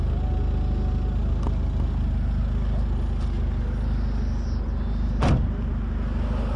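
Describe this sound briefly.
Peugeot 206 engine idling steadily, a low even hum.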